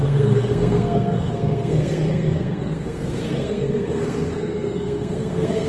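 Chalk drawn along a blackboard in long ruling strokes, scraping with squeaky tones that come and go.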